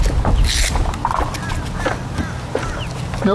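Paddle board ankle leash being fastened by hand: small clicks and handling sounds with a brief scratchy rasp about half a second in, over a low wind rumble on the microphone.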